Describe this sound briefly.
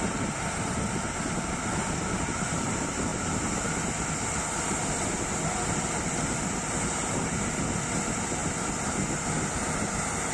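Tractor-driven grain loader running steadily, a constant engine and machinery drone with a steady hiss, as it lifts grain up its pipe and pours it into a tipper truck.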